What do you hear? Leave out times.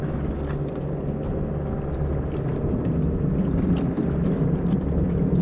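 A boat motor running steadily with a low hum.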